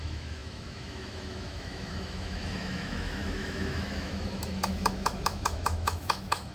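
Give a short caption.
Hammer driving a nail into a wooden board.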